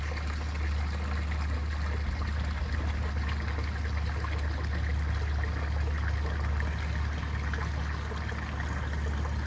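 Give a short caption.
Steady trickle of water running into a garden pond, over a constant low rumble.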